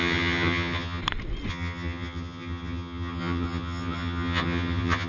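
Steel roller coaster train of Indiana Jones et le Temple du Péril running along its track: a steady low rumble of the wheels on the rails with wind rushing over the car-mounted microphone, and a few sharp clacks.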